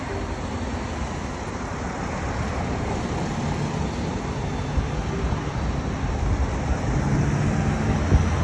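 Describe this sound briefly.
Road noise of a car driving.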